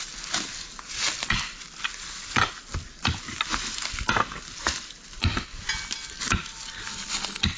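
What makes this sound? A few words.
mattock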